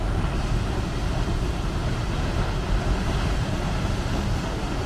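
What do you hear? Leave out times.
Large waterfall dropping about 40 m off a cliff into the sea, giving a loud, steady rush of falling water.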